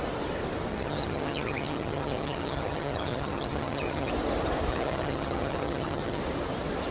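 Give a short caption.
Wind blowing through a barley field: a steady rushing with occasional low buffeting gusts on the microphone. Small birds chirp now and then over a faint, continuous high-pitched trill.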